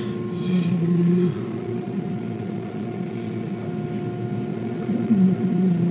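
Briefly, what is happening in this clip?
An automatic tunnel car wash heard from inside the car. Its machinery runs with a steady hum and several steady whining tones, under surges of water spray and brushing on the car.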